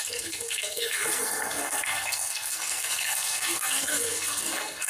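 Marinated chicken pieces sizzling steadily as they fry in hot oil in a steel wok. A sharp metallic clink of a utensil comes about four seconds in.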